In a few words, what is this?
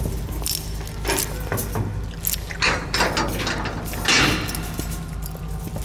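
bang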